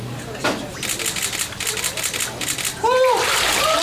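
Water splashing and sloshing in a baptismal immersion tank as a person is lowered into it. About three seconds in, a loud voice rises and falls briefly.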